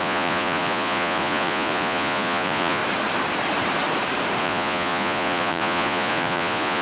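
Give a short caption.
Muddy floodwater rushing in a fast torrent.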